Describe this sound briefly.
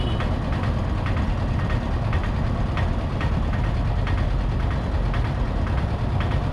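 Busy city road traffic heard from a moving motorbike: a steady mix of engines and road noise.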